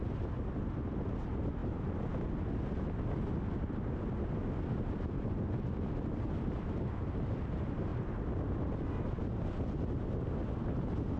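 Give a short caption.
A steady low rush of tyre and wind noise from a car driving along a highway.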